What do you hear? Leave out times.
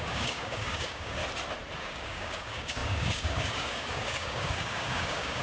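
Kīlauea fissure eruption: a steady, rushing noise of lava fountaining and venting gas, with a low rumble beneath and frequent crackling pops throughout.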